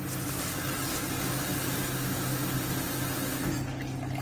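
Tap water running steadily into a stainless steel pot in a steel kitchen sink, refilling it over boiled salted fish, with a low steady hum underneath.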